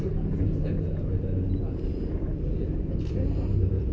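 A steady low rumble with faint, indistinct voices.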